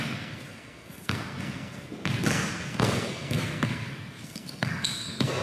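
Basketball being dribbled on a wooden gym floor: uneven bounces, roughly one or two a second, each echoing briefly in the hall. A short high squeak comes about four and a half seconds in.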